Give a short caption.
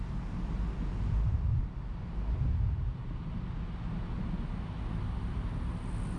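Car driving along a multi-lane highway.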